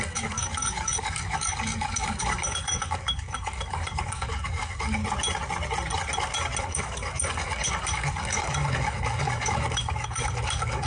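Small wire whisk beating a little chocolate mix and water in a plastic bowl by hand: a fast, uneven run of light clicks and scrapes as the wires strike the bowl. The mixture is being whipped to thicken it.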